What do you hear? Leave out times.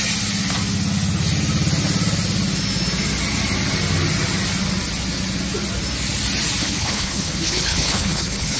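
Metal griddle scrapers clacking and scraping on a flat-top steel griddle as chicken shawarma filling is chopped and turned, over a steady sizzle of frying.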